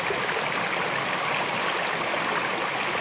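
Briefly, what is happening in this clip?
Shallow rocky stream running over stones, a steady, even rush of water.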